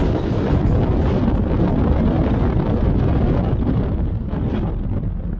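Wind buffeting an action camera's microphone from a moving car, over a low rumble of road noise. It grows fainter near the end.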